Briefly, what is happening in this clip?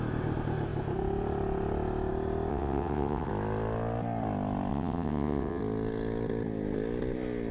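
Honda Ruckus scooter's small four-stroke single running under way, its pitch falling and rising several times as the throttle is eased off and opened again.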